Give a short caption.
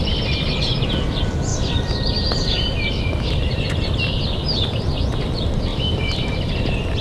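Several small birds chirping and trilling continuously, many quick overlapping calls, over a steady low background noise.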